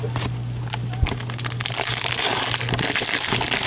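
Foil wrapper of a hockey card pack being torn open and crinkled by hand. It starts with a few crackles about a second in and grows into continuous loud crinkling from two seconds on.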